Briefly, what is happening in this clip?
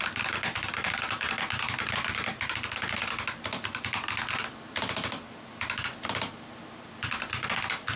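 Rapid typing on an NK65 Entry Edition mechanical keyboard with lubed Gazzew Boba U4T 62 g tactile switches and MT3 keycaps, a fast stream of keystrokes.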